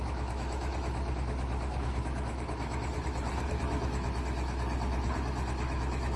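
8 HP diesel engine of a tilting concrete mixer running steadily at idle, an even low rumble with a quick, regular firing beat; the engine runs smoothly.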